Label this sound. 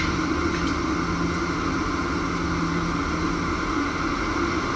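ambience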